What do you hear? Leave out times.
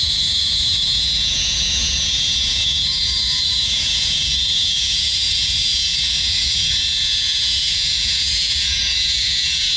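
Zipline trolley pulleys running along a steel cable, a steady high whir and hiss, with wind rumbling on the microphone.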